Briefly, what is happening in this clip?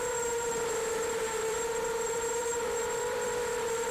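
Electric motors and propellers of an FPV drone whining steadily at one pitch, heard loud and close from the onboard camera over a rush of air noise.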